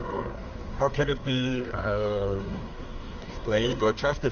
devinska nova ves, near VW logistics center
environmental and civil rights activist indicating the impact of the slovak automotive cluster on the region